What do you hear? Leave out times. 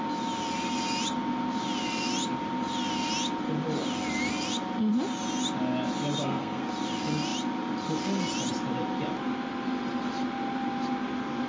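Electric nail drill (e-file) spinning up to a steady whine.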